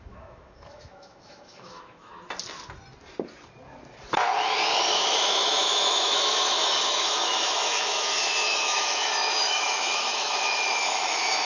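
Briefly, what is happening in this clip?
Powered miter saw cutting through a round wooden post in two long passes, its whine dropping in pitch as the blade works through the wood. Light knocks of the post being handled come before the cuts and a few clicks after them.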